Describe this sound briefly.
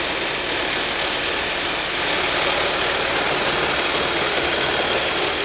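Makita 40V max XGT cordless reciprocating saw cutting through square steel tubing, the blade running steadily through the metal and cutting quickly.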